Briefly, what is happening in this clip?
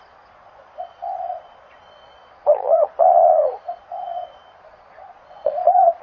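Zebra dove calling: a few soft cooing notes.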